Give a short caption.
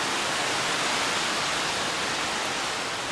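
Heavy rain pouring steadily onto palm fronds and garden foliage, an even, unbroken hiss.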